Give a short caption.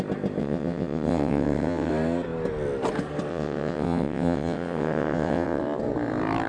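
Genuine Stella 150 two-stroke scooter engine with a Polini VNX exhaust, revved hard through the gears.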